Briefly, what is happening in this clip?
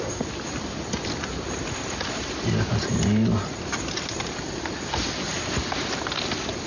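Steady high-pitched chorus of night insects in rainforest, with faint rustles and clicks of movement through the undergrowth.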